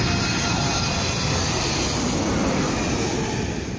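Boeing 777 twin-engine jetliner passing overhead on landing approach: a loud, steady jet rush and rumble with faint whining tones from its turbofans, easing slightly near the end.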